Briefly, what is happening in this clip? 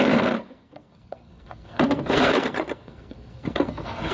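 Plastic snow shovel scraping across a concrete driveway, scooping up caked grass clippings and dirt scraped from under a mower deck.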